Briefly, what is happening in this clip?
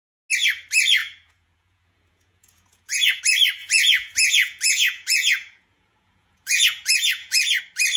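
Small pet parrot giving short, sharp squawking calls in quick runs.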